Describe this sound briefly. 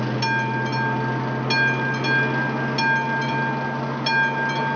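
Class 754 diesel locomotives approaching in the distance: a steady low engine hum.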